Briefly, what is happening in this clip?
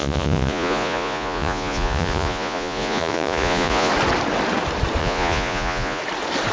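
Sea waves washing against a rocky shore.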